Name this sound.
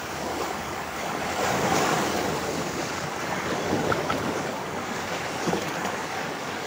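sea waves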